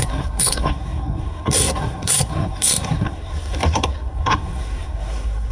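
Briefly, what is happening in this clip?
Socket ratchet wrench clicking in short, irregular runs as a seat bolt is undone.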